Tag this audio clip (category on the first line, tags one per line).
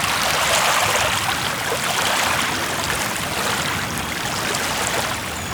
Soundscapes > Nature
ambiance
ambient
beach
coast
field-recording
nature
ocean
pier
sea
sea-shore
seaside
shore
soundscape
surf
water
wave
waves